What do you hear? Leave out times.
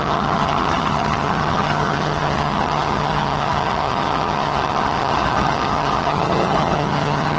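BCS 749 walk-behind tractor's Honda gas engine running under load, driving a Berta 26-inch flail mower that chops through dry cornstalks.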